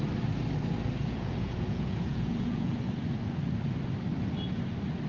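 Steady traffic noise of motorbikes and cars moving slowly through floodwater on a city road.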